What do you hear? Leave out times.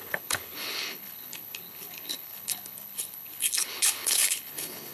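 Small plastic charger block being turned over and picked at with the fingers.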